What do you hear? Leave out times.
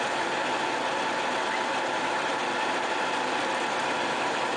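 Steady drone of a MAZ snowplough truck's diesel engine and road noise, heard from inside the cab while driving.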